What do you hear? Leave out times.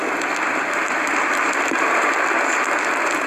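Vinyl record surface noise.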